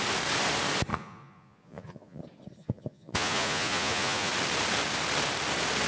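Audience applause in two bursts: a dense spell that breaks off about a second in, a lull of scattered single claps, then a second dense spell about three seconds in.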